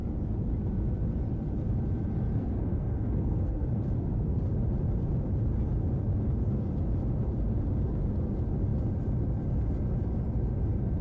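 Boeing 777-300ER's GE90-115B jet engines and rushing air heard inside the cabin as the airliner speeds along the runway: a loud, steady rumble with a faint high whine held above it.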